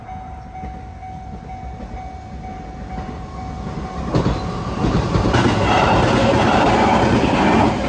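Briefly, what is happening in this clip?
Japanese level-crossing warning bell ringing steadily with the barriers down.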